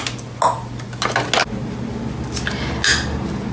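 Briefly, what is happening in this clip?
A few sharp clicks and taps of makeup products and brushes being handled.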